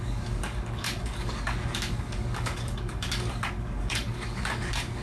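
Cats licking and nibbling a squeeze-tube cat treat: a string of faint, sharp, irregular tongue clicks and smacks, about two or three a second, over a low steady hum.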